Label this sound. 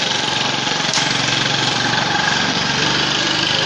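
motor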